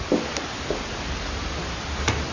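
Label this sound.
handling noise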